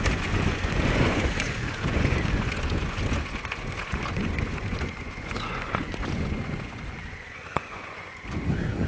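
Wind rushing over a helmet-mounted camera microphone on a motorcycle riding through heavy rain, with raindrops ticking against it. The rush is loudest at first and eases off over the second half.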